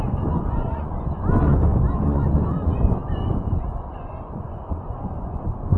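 Wind buffeting the microphone, with short honking calls now and then.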